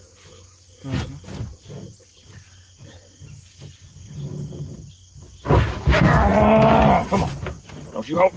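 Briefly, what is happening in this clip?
A man grunting and groaning with effort in several strained bouts.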